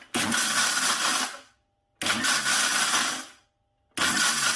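1 HP electric mixer grinder pulsed on and off, dry-grinding roasted nuts and spices: three short runs of a little over a second each with brief pauses between, after the tail of an earlier run. The on-off pulsing keeps the cashews and almonds from releasing their oil.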